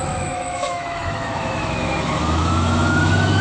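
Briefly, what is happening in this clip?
Fire truck's mechanical siren winding up and coasting down in slow rising and falling wails.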